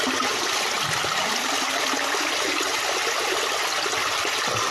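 Small mountain spring trickling and splashing steadily over rocks, the falling water pouring into a plastic water bottle held under the flow.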